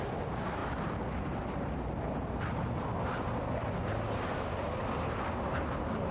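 Steady rushing roar of strong storm wind, with no clear pitch.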